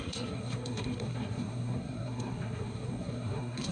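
Washer and dryer running, a steady mechanical hum. A few light clicks come from wires being handled at a circulating pump's wiring box.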